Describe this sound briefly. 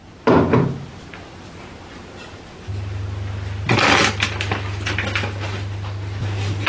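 Storage containers and baskets knocking as they are set down and handled.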